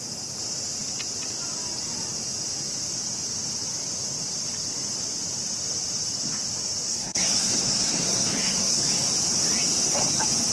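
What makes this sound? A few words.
cicada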